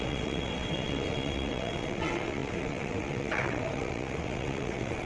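Steady loud machine-like rushing noise, with a sharp knock about three seconds in.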